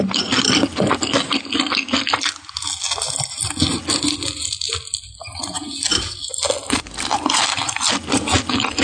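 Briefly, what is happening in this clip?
Close-up crunching and chewing of deep-fried skewered food. The fried coating crackles in many quick, crisp crunches, with a few short pauses between bites.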